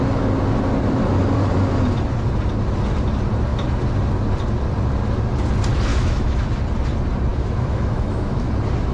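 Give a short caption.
Cab noise of a delivery step van driving on the road.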